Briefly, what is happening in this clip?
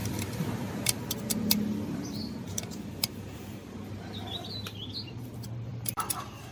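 Scattered small metallic clicks and clinks over a low steady hum.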